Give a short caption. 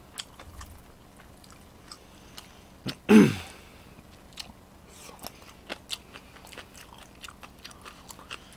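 A man chewing and smacking his lips as he eats spicy braised chicken stew, with many small wet mouth clicks.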